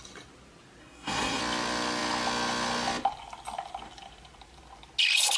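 Breville espresso machine's pump hums steadily for about two seconds. Near the end the steam wand starts hissing loudly into a steel pitcher of milk, steaming it.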